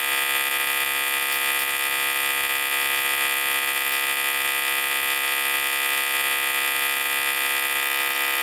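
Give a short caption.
Dual-resonant solid-state Tesla coil (DRSSTC) firing sparks into the air, a loud steady electric buzz rich in overtones.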